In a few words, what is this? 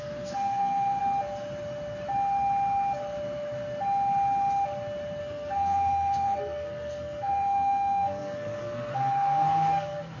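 level crossing alarm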